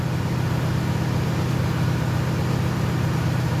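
Borehole drilling rig's engine running steadily, a low, even drone.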